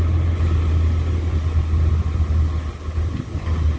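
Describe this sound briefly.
Diesel passenger train running slowly, heard through the open carriage window.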